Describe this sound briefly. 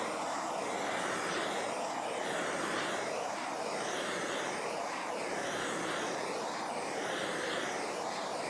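Hand-held gas torch burning with a steady roar while it is swept back and forth a few inches over freshly poured epoxy to pop the surface bubbles.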